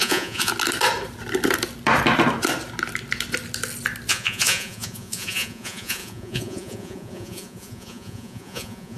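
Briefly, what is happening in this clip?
Rustling and crinkling of cardboard packaging and a foil seal being torn open, with scattered sharp clicks and taps of a plastic test strip canister being handled.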